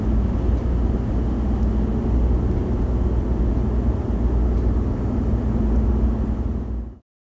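Steady low rumble of distant city traffic, cutting off abruptly near the end.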